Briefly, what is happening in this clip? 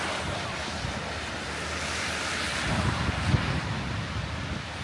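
Strong wind gusting, a steady rushing hiss that swells and eases, with gusts buffeting the microphone in low rumbles.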